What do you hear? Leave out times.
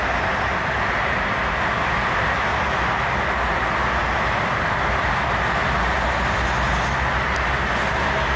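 Steady distant city traffic noise: an even rumble and hiss with no single vehicle standing out.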